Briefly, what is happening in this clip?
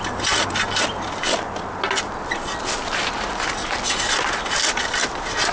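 Shovel digging into turf and soil: irregular scraping and crunching strokes of the blade cutting into the ground.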